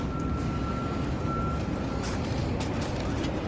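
City street traffic: a steady low rumble with a thin, steady high-pitched whine that cuts off about two and a half seconds in.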